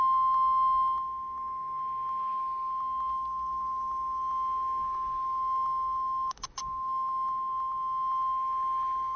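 NOAA Weather Radio 1050 Hz warning alarm tone: one steady, unbroken pitch held for nearly ten seconds. It cuts out briefly, with a few clicks, about two-thirds of the way through. The tone signals that a severe thunderstorm warning is about to be read.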